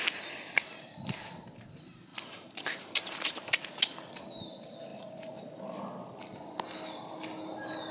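Steady high-pitched buzzing of an insect chorus, with a quick run of five sharp clicks between about two and a half and four seconds in.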